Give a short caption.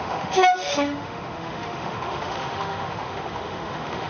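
A Class 37 diesel-electric locomotive, with an English Electric V12 engine, hauls a passenger train past, the engine working with a high whine that rises in pitch as it comes closer.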